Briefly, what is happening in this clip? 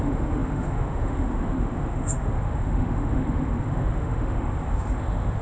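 Terrier 0-6-0 tank locomotive working at a distance: a steady low rumble without distinct exhaust beats. A few short bird chirps sound over it.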